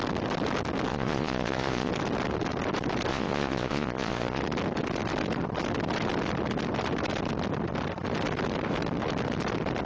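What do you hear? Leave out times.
Jeep CJ7 driving at steady speed, heard from outside the body: a constant rush of wind buffeting the microphone over tyre and engine noise on asphalt.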